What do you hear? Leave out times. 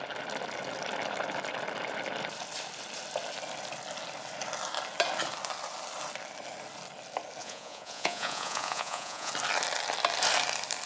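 Rice and stock bubbling hard in a cast iron Staub pot.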